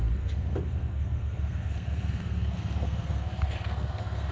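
Pickup truck engine running with a steady low rumble as a Ram pickup moves slowly along a snow-covered driveway.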